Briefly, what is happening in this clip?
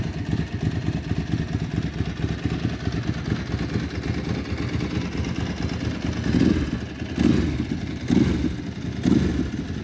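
Ducati 999S's 998 cc L-twin idling with a steady lumpy beat.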